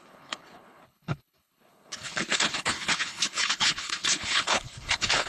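Small metal-bladed shovel chopping and scraping into packed snow: quick crunching strikes, several a second, starting about two seconds in after a couple of faint clicks.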